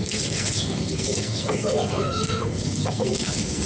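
Chickens clucking, with one drawn-out, level-pitched call about two seconds in.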